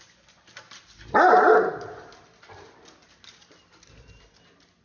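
Great Dane giving one loud, drawn-out bark-like 'talking' call about a second in, its pitch bending up and down before trailing off. Dog claws tick faintly on the tile floor around it.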